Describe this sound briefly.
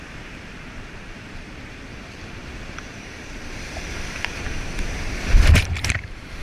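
Whitewater rapids rushing around a kayak, heard close up from the paddler's helmet camera.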